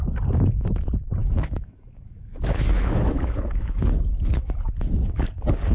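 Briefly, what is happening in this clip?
Water gurgling and sloshing around a GoPro tumbling underwater and bobbing at the sea surface after falling off a jet ski.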